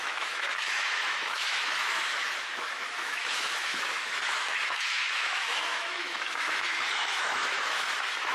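Ice hockey rink sounds during play: a steady hiss of skates scraping the ice, with a few sharp clacks of sticks on the puck or ice, and some spectator voices.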